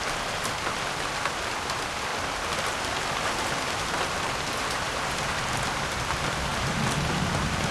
Berlin Bürknerstr., backyard window - spring rain, thunder
rain and thunder at night
(Sony PCM D50)
Berlin, Germany, 12 June 2019